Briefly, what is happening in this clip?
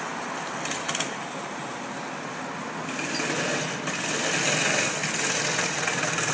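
Go-kart engines running on an ice track.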